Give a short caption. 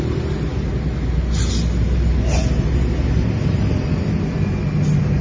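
Road traffic passing close by.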